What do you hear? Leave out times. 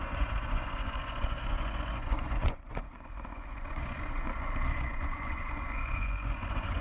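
Onboard sound of an electric RC car running fast on asphalt: a whining motor that rises in pitch again and again as it speeds up, over a steady rumble of tyres on the road.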